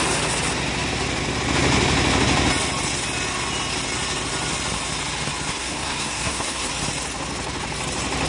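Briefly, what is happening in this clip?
Homemade bandsaw mill running steadily, its band blade ripping lengthwise through hard jowar timber as the plank is fed through.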